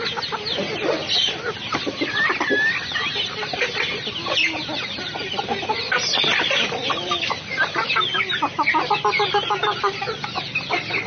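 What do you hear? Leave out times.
A flock of chickens clucking as they feed together, with many short overlapping calls throughout.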